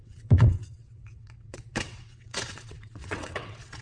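A block of magnesium carbonate gym chalk snapped and broken apart by hand, with sharp dry cracks and crumbling. A dull thump about half a second in is the loudest sound; sharper snaps follow near two seconds and twice more before the end.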